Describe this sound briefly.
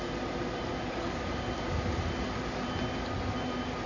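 Neoplan Tourliner coach reversing.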